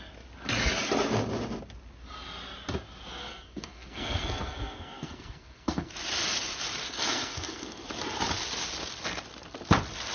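A thin plastic shopping bag crinkling and rustling in irregular bursts as a hand rummages in it, with a few sharp knocks of the boxed items inside being moved.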